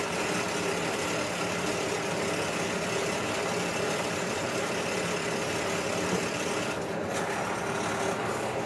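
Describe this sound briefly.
Benchtop drill press running and drilling into copper, with a thin high squeal from the cut that comes and goes.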